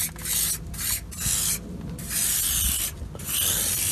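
Aerosol can of zinc weld primer spraying in about six short hissing bursts, the longer ones in the second half.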